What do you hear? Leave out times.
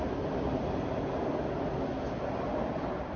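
Washington Metro railcars moving out along the far platform track.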